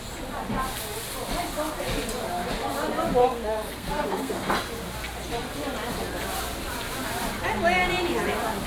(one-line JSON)
{"title": "後龍公有零售市場, 苗栗縣後龍鎮 - Walking in the market", "date": "2017-03-24 10:05:00", "description": "Walking in the market", "latitude": "24.62", "longitude": "120.79", "altitude": "16", "timezone": "Asia/Taipei"}